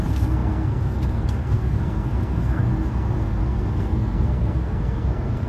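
Steady low rumble of a tour bus's engine and running gear, heard from inside the passenger cabin.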